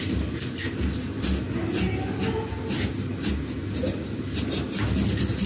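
Kitchen knife slicing lengthwise through a raw peeled potato: faint, crisp cutting sounds with a scatter of small clicks.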